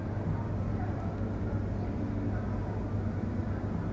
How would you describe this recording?
one minute for this corner: Tkalski prehod